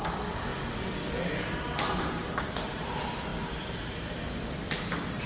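Table tennis ball hit back and forth: sharp pings of the celluloid-type plastic ball off rubber-faced paddles and off the table top, in two quick clusters with a pause between, over a steady low hall hum.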